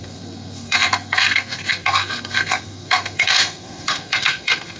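Clicks, knocks and scraping of an airsoft gun's full stock being worked onto the receiver, with plastic and metal parts knocking together in irregular clusters from about a second in.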